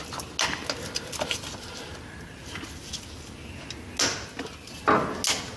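Plastic wiring-harness connector being pushed together by hand and latched: a few sharp clicks, the loudest about four and five and a half seconds in, as the connector snaps securely into place.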